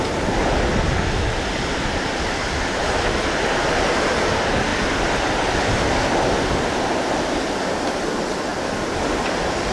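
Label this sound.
bicycle bell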